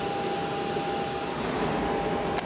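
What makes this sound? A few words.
machine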